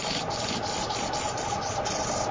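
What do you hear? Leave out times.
Electric wood lathe running with a steady hum while a turning tool cuts a spinning redwood blank, making a coarse scraping hiss.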